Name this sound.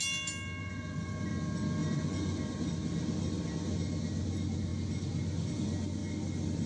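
crossing bell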